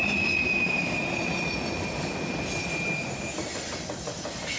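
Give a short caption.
Freight train cars rolling past, a steady rumble of steel wheels on the rails.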